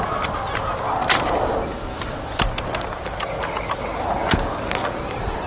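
Steel shovel blade struck down into hard clay soil while digging a hole, three sharp strikes over about three seconds, the middle one the loudest.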